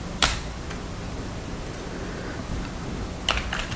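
Computer keyboard keystrokes: one sharp key click about half a second in, then a short run of quieter key clicks near the end, with near silence between.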